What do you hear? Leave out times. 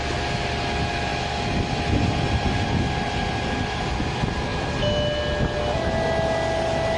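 Steady engine drone with a wash of hiss, the kind made by a fire engine running its pump at the scene of a fire.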